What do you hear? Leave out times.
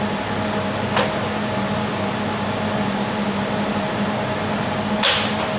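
Chocolate-moulding machinery running with a steady hum and sharp clicks and knocks at irregular intervals.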